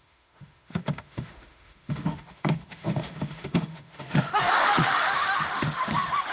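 Irregular low thuds and knocks as a horse bashes a blue plastic barrel about and bucks with its head stuck in it. Laughter joins about four seconds in.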